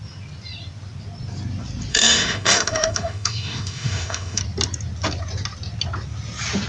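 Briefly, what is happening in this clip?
Young rabbits moving about in a wooden hutch: irregular small clicks and scratches.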